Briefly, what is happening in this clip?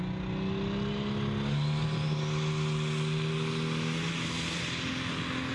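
Pro Stock pulling tractor with a John Deere 8520 body, its turbocharged diesel engine at full throttle under heavy load, pulling the weight sled.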